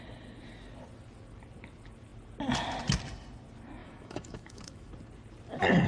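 A short breathy burst about two and a half seconds in, ending in a sharp thud, then a few light clicks.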